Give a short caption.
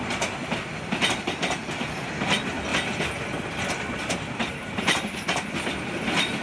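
Coaches of a long Bangladesh Railway metre-gauge intercity passenger train rolling past close by, the wheels clicking over rail joints in a continuous, irregular clickety-clack over the rumble of the running gear.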